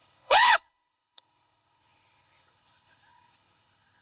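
A single short, loud yelp from a person, about half a second in, its pitch rising and then falling.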